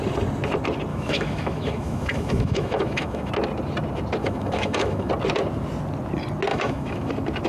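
Irregular light clicks and taps of metal bolts being started by hand into the back of a carbon-fibre satellite dish reflector, about one a second, with a louder pair near the end.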